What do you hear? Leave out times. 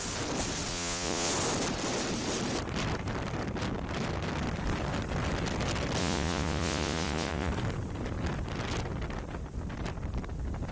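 Strong storm wind buffeting the microphone in a loud, continuous rush over heavy surf breaking.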